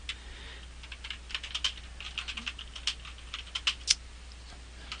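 Typing on a computer keyboard: irregular runs of quick key clicks with short pauses between them, one keystroke struck harder about four seconds in.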